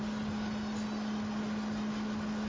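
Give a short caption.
A steady hum with scattered metallic knocks as steel parts are handled.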